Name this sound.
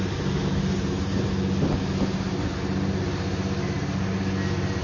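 engine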